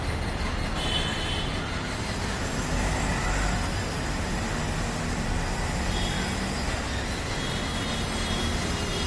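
Steady city background noise, a constant hiss with a low rumble like distant road traffic, with a few faint high chirps over it.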